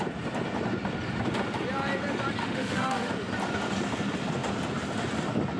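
A train moving alongside the station platform: a continuous rumble and clatter of its wheels on the rails, with a few voices faintly over it. It cuts off abruptly just before the end.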